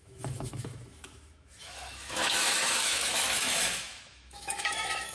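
A car wheel being lifted off its hub and set down, with a knock about half a second in and a longer scraping rustle in the middle. Near the end, metal clinks with a short ring as a steel jack stand is moved into place.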